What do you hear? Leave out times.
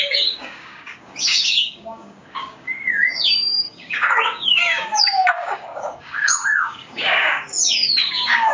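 African grey parrots calling.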